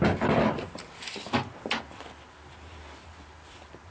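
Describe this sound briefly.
A rough-sawn wooden board being handled and slid on a pickup's tailgate while a steel tape measure is pulled out along it.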